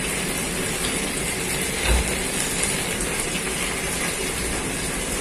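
Floured turkey pieces sizzling faintly and steadily in a frying pan while clementine juice is squeezed over them.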